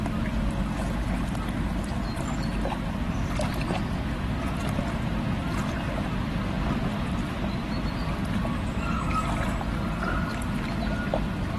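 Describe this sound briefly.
Riverside outdoor ambience: a steady low rumble with faint, scattered bird calls and a few soft clicks.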